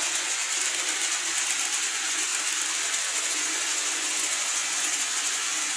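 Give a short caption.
Model train of a 115 series 1000 EMU running along sectional track: a steady mechanical rattle of wheels on rails with a faint motor whine that rises a little in pitch at times.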